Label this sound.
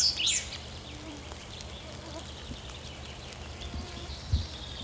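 songbird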